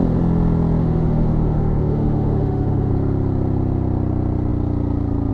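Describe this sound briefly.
Ducati Hypermotard 939's 937 cc L-twin engine heard from the rider's seat, its pitch rising and falling over and over as the bike accelerates and slows along a lane.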